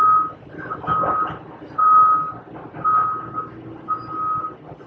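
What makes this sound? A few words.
reversing alarm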